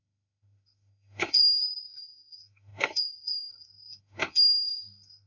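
A small bell on a motorised Nativity-scene shepherd figure is struck three times, about a second and a half apart. Each strike is a sharp ding that rings for about a second. A faint low hum from the small electric motor driving the figure runs underneath.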